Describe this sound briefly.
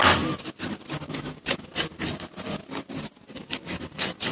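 Hands handling a grosgrain ribbon bow and craft tools.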